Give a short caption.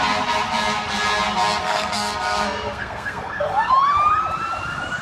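Ambulance siren wailing and growing louder as it approaches.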